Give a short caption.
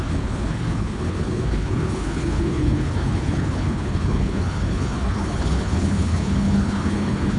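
City road traffic.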